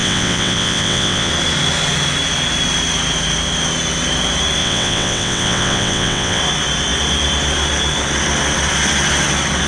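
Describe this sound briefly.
Y6 hexacopter's six electric motors and propellers, mounted in coaxial pairs, buzzing in flight with a steady high whine.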